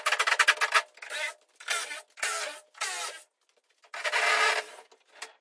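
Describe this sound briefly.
Screws being backed out of a plywood shipping crate with an 8 mm socket: a fast run of rapid, even clicking.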